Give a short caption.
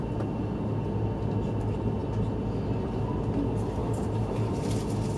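Steady low hum inside a stationary E5-series Shinkansen car standing at the platform, with a faint high tone from the train's running onboard equipment.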